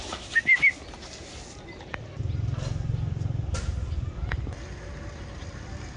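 A dog gives two short, high whimpering yelps about half a second in, then a low rumble runs from about two to four and a half seconds in.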